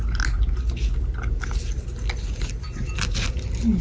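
Cat crunching dry kibble from a bowl, chewing in irregular crunches, with a brief low falling tone near the end.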